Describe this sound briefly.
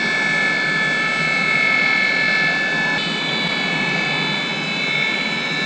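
Hot air rework gun blowing steadily: a continuous rush of air with a high whine from its fan motor, heating the factory compound around a laptop graphics chip.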